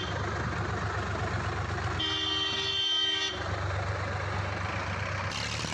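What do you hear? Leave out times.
Tractor diesel engine running steadily under load while hauling loaded trolleys.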